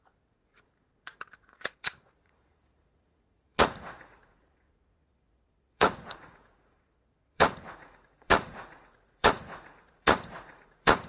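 A few light clicks, then a Glock 20 10mm pistol fires seven shots, each with a short echoing tail. The first two come about two seconds apart, the last five in a steady string about one a second.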